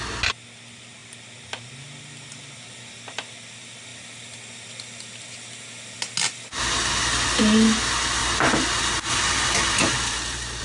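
A metal measuring spoon tapping and scraping faintly against a small tin as matcha powder is scooped out: a few light ticks, with a louder pair about six seconds in. Then a steady hiss of water heating in an aluminium pot on the stove starts suddenly and runs on.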